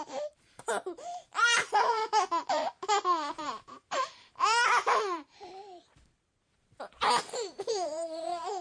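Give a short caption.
Fits of high-pitched laughter in quick repeated bursts.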